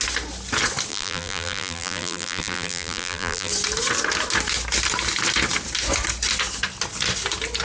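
A sheet of paper being folded and creased by hand, giving irregular quick crackles and rustles, with one sharper snap near the end.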